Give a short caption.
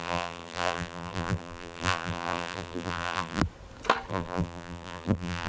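A plastic bucket pushed and tipped through shallow muddy water: irregular sloshing and splashing, with many short sharp knocks and splats.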